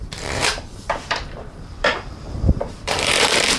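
A tarot deck being shuffled by hand: soft rustling with a few sharp card snaps, then a longer, louder burst of shuffling near the end.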